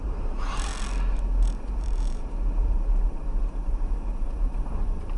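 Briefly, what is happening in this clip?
Steady deep rumble of a vehicle driving along a snowy road, its engine and tyre noise heard from a dashcam inside the cab.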